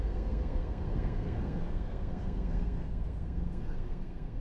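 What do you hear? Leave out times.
Cabin ride noise of a 2003 Gillig Phantom transit bus under way: steady engine and road rumble with a constant hum.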